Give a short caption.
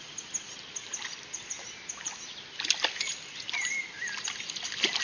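Songbirds singing in repeated high chirping phrases.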